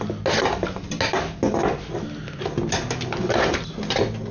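A long metal utensil scraping and knocking against a metal roasting tray as roasted bones and vegetables are pushed off into a stainless steel stockpot: a series of irregular scrapes and clatters.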